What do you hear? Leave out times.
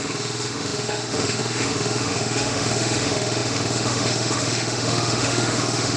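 Engine of a small motorized outrigger boat running steadily under way.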